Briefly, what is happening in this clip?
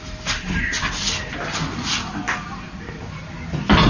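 Rustling and light clicking of things being handled and moved.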